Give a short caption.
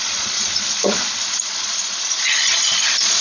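Marinated chicken thighs sizzling as they shallow-fry in hot coconut oil in a nonstick pan.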